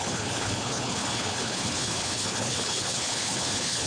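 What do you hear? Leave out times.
Steady roar of wind and jet engine noise inside a C-17 Globemaster III's cargo hold in flight, with the paratroop door open for a static-line jump.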